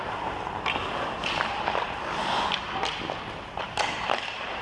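Ice hockey sticks striking pucks and skate blades scraping the ice, a string of irregular sharp clacks over a steady hiss, in a large indoor rink.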